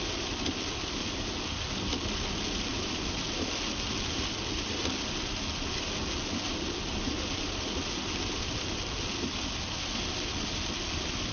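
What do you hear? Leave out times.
Car driving in heavy rain: a steady low rumble of tyre and road noise.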